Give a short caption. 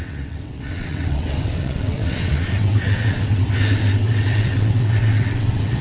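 Pickup truck engine working under load, pulling a mud-stuck truck out on a recovery strap.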